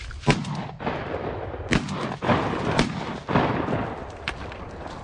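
Three shotgun shots fired at flying ducks: one about half a second in, the loudest, then two more about a second apart.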